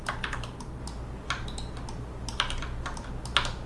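Computer keyboard keys being tapped in short, irregular clusters of quiet clicks, with a mouse button click among them, as Blender shortcuts are worked.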